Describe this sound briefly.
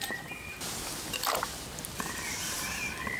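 A folding knife cutting through peeled potatoes and knocking on a wooden chopping board, about a dozen sharp taps at irregular intervals. Birds chirp now and then in the background.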